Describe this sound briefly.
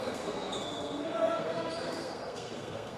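Many voices talking and calling in a reverberant sports hall.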